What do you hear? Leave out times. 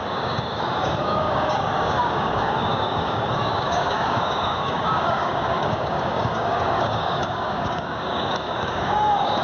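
Basketballs bouncing and dribbled on a court floor, with many short thuds, over the steady chatter of many voices in a large hall.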